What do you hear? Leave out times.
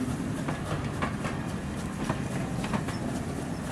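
Full-size passenger train passing close by, its coaches' wheels clattering steadily over the rail joints.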